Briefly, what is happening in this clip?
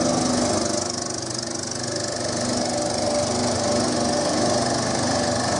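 Heritage electric trams running on street rails: a steady motor and gear whine over a rattling rumble, with wheel squeal.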